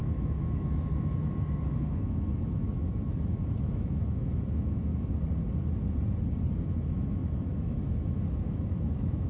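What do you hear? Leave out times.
Steady roar of jet engines and rushing air heard inside the cabin of an easyJet Airbus A320-family airliner descending on approach with its flaps extended.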